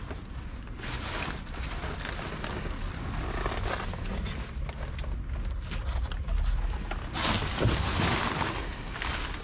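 Plastic trash bags and cardboard boxes rustling and crinkling as gloved hands shift them around in a dumpster, over a steady low rumble. The handling gets louder and busier near the end.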